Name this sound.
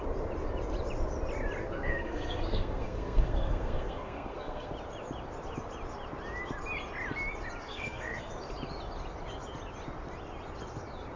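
jet airliner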